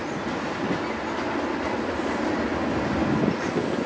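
Freight train with diesel locomotives and boxcars running by, a steady noise of engines and wheels on the rails.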